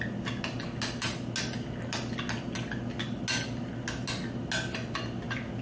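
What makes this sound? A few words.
bowl and utensil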